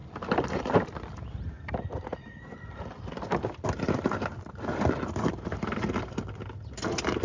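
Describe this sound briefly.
Handling noise: clinks of metal wrenches and a ratchet picked up and set down on a mat, with rustling and shuffling movement in irregular bursts.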